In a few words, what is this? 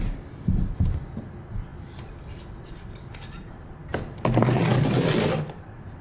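water pouring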